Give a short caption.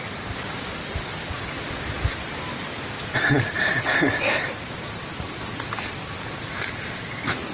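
Steady high-pitched drone of insects.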